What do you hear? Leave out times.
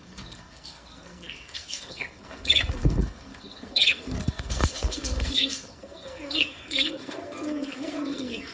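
A flock of budgerigars chirping and chattering.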